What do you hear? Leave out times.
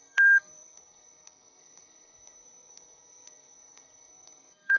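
Angle-of-attack stall-warning beeps from the aircraft's avionics, short beeps on one pitch.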